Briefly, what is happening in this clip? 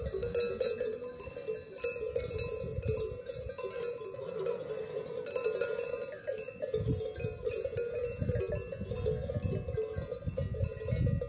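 Many bells worn by a grazing flock of sheep and goats, clanking and tinkling irregularly and without a break as the animals move and feed.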